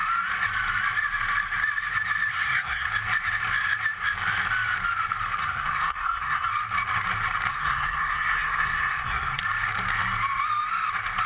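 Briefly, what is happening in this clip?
Rally car engine heard from inside the stripped, caged cabin, running hard at high revs. Its pitch rises and falls with throttle and gear changes over a steady rush of tyre and gravel noise.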